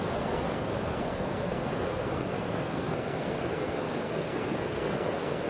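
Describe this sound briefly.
X-UAV Mini Talon RC plane's electric motor and pusher propeller heard from its onboard camera in flight: a steady, loud rushing drone, mixed with air rushing past, with a thin high whine held throughout.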